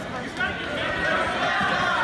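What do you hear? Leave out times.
Many spectators' voices shouting and calling out at once in a gymnasium.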